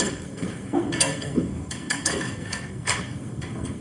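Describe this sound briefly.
Billiard balls clicking on a pool table.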